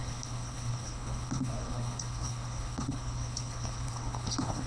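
A computer mouse clicking a few times, each click a quick double tick of button press and release, over a faint low steady hum.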